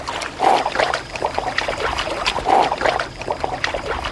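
A dog swimming with a wooden retrieving dumbbell in its mouth: uneven puffs of breath and small splashes of water as it paddles.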